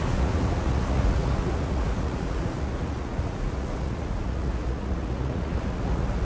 La mer est souvent agité au phare de Ploumanac'h. Les vagues sont assourdissantes.
At the Ploumanach lighthouse pretty wild waves crush into the rocks.
Getting closer is dangerous.
/Oktava mk012 ORTF & SD mixpre & Zoom h4n